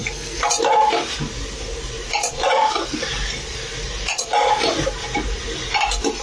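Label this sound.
stirring pot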